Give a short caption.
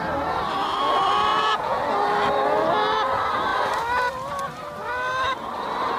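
A flock of free-range laying hens clucking and calling, many voices overlapping without a break.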